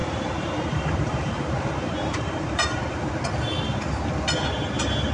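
Steady street-traffic noise with a few sharp metallic clicks, the loudest about three seconds in: a metal spatula striking the hot griddle (tawa) while a paratha fries.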